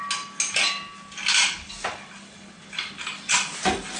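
Metal clinks and knocks from a black metal ring ceiling lamp and its ceiling fitting being worked loose by hand. It opens with a ringing clink that dies away over about a second, followed by scattered irregular clinks and knocks.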